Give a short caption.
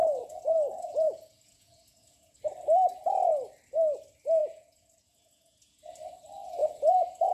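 A young spotted dove calling loudly: about eight phrases of quick coos, each made of a few arcing notes, with short pauses between phrases. This is the loud cooing that bird keepers use to stir up other doves.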